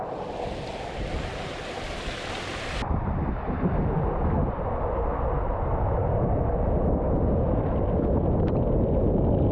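Rushing water and wind buffeting the microphone of a camera riding down a water slide. A harsher, hissing layer cuts off suddenly about two and a half seconds in, and the rush gets a little louder after that.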